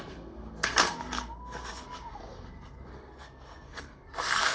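Clear acrylic fitting templates handled on a vinyl plank floor: a few sharp taps as a sheet is set down near the start and about a second in, then a brief scraping slide of a sheet across the floor near the end.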